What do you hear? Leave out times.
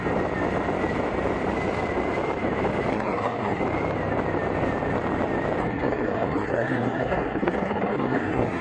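Motorcycle engine running steadily on the road with a constant rush of wind over a head-worn microphone, the engine note drifting a little in pitch.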